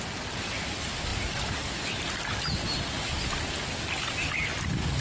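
Steady soft hiss of water and open-air noise, with a few faint clicks and light splashes from hands working in shallow muddy water, and some low thumps near the end.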